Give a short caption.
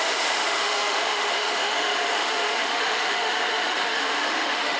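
E2 series Shinkansen trainset pulling out along the platform at low speed: steady running noise with a high whine.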